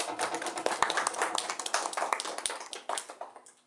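Applause: many hands clapping, starting suddenly and dying away near the end.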